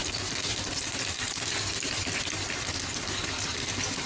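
Flour-battered chicken pieces deep-frying in hot oil: a steady sizzle full of quick crackles and pops.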